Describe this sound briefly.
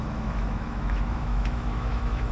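Steady outdoor background noise: an even low rumble with a few faint clicks.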